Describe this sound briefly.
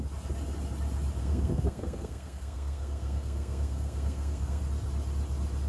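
Scania R143 V8 diesel engine running steadily at idle while the wrecker's hydraulic underlift boom is worked.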